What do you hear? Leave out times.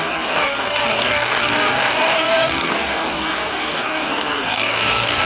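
1956 Farmall Cub tractor's small four-cylinder flathead engine running under way, its pitch rising and falling several times as engine speed changes.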